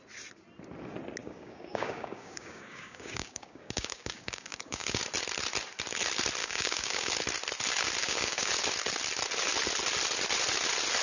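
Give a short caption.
Crackling fountain firework going off. It starts with a few scattered pops and crackles.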